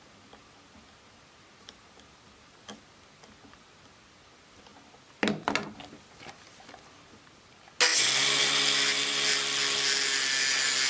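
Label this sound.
angle grinder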